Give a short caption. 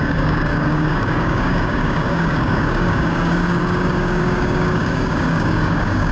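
A vehicle engine drones steadily under a constant haze of road and wind noise, its pitch wavering only slightly and never revving up or dying away.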